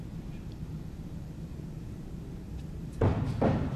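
Two throwing axes striking wooden target boards one after the other, two sharp impacts less than half a second apart near the end.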